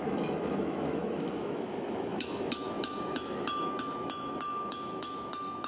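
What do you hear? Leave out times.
Hand hammer striking a red-hot mild steel rod held upright on an anvil, in several quick runs of blows with a short ringing note after each one.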